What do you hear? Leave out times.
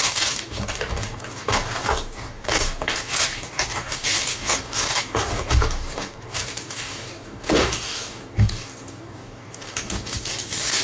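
Plastic shrink wrap crinkling and tearing as a sealed trading-card box is unwrapped and its packs are handled.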